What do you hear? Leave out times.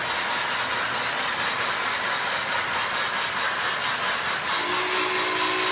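O gauge model train rolling on three-rail track with a steady rumble and clatter.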